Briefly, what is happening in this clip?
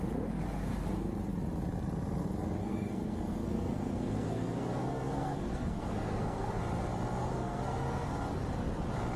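Motorcycle engine running on the road under heavy wind rush on the microphone.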